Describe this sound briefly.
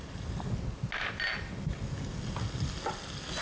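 Butter melting and sizzling faintly in a hot stainless steel skillet.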